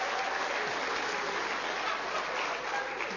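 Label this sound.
applause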